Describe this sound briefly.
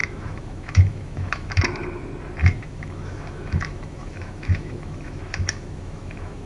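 Irregular light clicks and taps of small metal parts worked by hand.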